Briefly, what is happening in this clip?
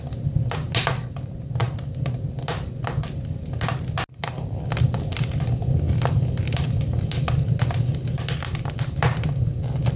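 Hinoki cypress wood burning, crackling and popping in irregular snaps over a low steady rumble.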